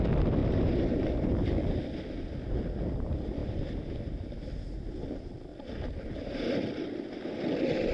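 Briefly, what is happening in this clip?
Wind rushing over the microphone of a camera worn by a skier going downhill at speed, mixed with skis sliding on packed snow.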